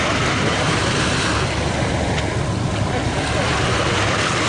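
Small waves washing against the shore, with wind rumbling on the microphone. The wash eases about one and a half seconds in and swells again near the end.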